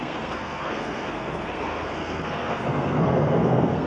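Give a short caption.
Steady heavy downpour.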